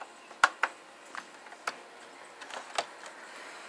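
Sharp clicks and knocks, five or six of them at uneven intervals, the loudest about half a second in: test-harness plugs being handled and fitted into the ports of a Commodore 128's plastic case.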